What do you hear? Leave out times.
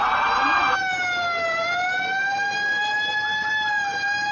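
Siren wailing, its pitch sliding slowly down and back up, sounding the alarm for an earthquake evacuation drill.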